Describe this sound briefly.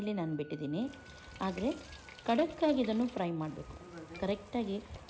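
Masala-coated fish deep-frying in hot oil, a steady sizzle, with a wooden spatula scraping against the pan as the fish is turned. A woman talks over it, and her voice is the loudest sound.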